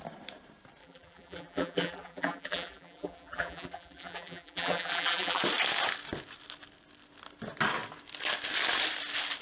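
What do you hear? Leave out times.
Cardboard box and plastic packaging being handled: irregular crinkling and rustling with scattered knocks and clicks.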